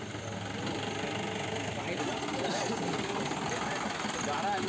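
A jeep engine running at low revs under faint background voices.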